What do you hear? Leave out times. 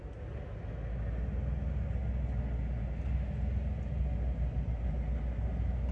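John Deere 4955 tractor's six-cylinder diesel engine running steadily under load as a deep, low drone.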